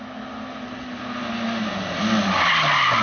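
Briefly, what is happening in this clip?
Racing car engines revving hard, their pitch rising and falling again and again through gear changes and lifts, with tyres skidding and people's voices. The sound changes abruptly several times as a different car takes over.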